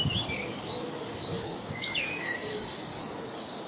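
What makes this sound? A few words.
birds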